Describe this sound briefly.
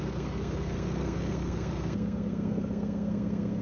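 Single-engine floatplane's piston engine and propeller running steadily, heard from inside the cockpit.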